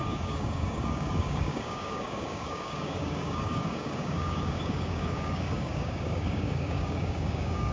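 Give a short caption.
Heavy dump truck and bulldozer diesel engines running.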